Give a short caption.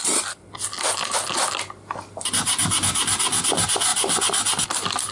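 Hand wet-sanding of an oiler's grey-coated sheet-metal can with a small piece of sandpaper.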